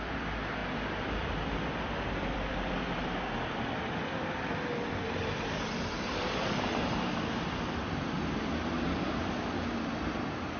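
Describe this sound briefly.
Town street traffic.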